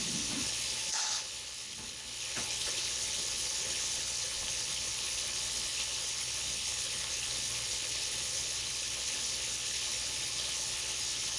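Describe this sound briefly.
Onions, garlic, celery and leeks sautéing in hot oil in an enameled cast-iron Dutch oven, sizzling steadily.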